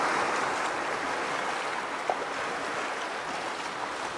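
Sea surf washing over shoreline rocks: a steady rushing noise of breaking waves.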